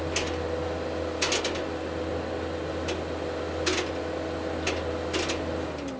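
Compact track loader running at high revs with a steady hydraulic whine as its root grapple is cycled open and shut quickly, giving about six sharp metal clanks as the grapple hits its stops. The fast cycling is what the owner credits to the machine's stronger hydraulic flow.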